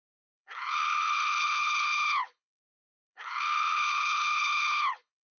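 Two shrill human screams, each held at a steady high pitch for about two seconds and falling off at the end, with a short silence between them.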